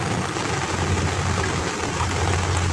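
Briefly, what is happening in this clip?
Heavy rain falling on river water: a steady hiss with scattered drop ticks.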